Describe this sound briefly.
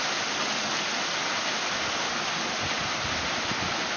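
Garden rock waterfall, water steadily rushing and splashing down its tiers.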